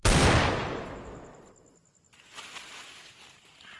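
A single loud pistol gunshot that cracks in abruptly just after a split second of silence and dies away over about a second and a half.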